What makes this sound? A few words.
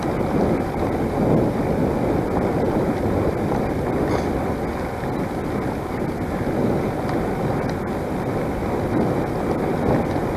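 wind noise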